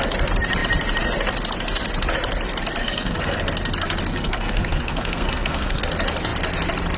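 Riding noise from a mountain bike on a rough path: a steady rumble of tyres and wind on the microphone with a fast, continuous rattle and a couple of sharper clicks.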